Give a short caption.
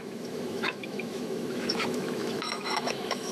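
Liquid being poured.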